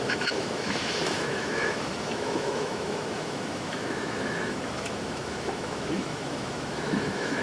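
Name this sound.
ambience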